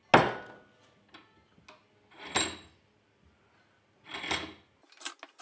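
Three sharp metal-on-metal knocks about two seconds apart, each ringing briefly, then a quick run of lighter metallic taps and clicks near the end. The sounds come from a Myford ML7 apron hand wheel being worked on its shaft in a bench vise.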